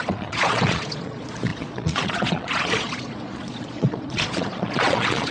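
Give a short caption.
Rowboat oars stroking through choppy lake water.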